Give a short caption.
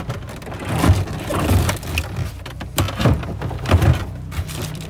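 A portable air conditioner being lifted into a pickup's rear cab and set in place: irregular knocks and thunks, with scraping and rustling in between, as the unit and its foil-wrapped hose are handled.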